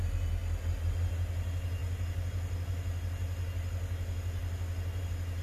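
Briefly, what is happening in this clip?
Low, steady rumble of a passenger train coach rolling slowly along a station platform, heard from the coach itself.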